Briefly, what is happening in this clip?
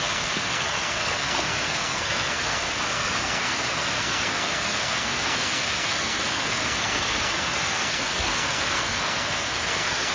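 Steady rushing of a mountain waterfall pouring down a rock face.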